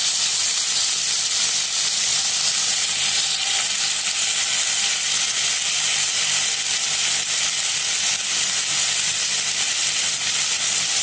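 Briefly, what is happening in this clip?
Soy-sauce-marinated chicken drumsticks sizzling steadily in hot oil in a non-stick pan as the pieces are laid in one by one.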